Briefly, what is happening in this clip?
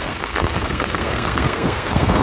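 Rain hiss on the wet street.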